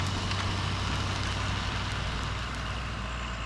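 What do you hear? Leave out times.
John Deere 4640's 7.6-litre turbocharged six-cylinder diesel running steadily under load while pulling a working manure spreader.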